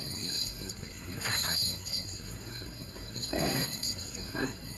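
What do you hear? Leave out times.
Plastic clamshell treat-puzzle toy knocking and rattling as a dog's nose pushes it across carpet, in a few separate knocks.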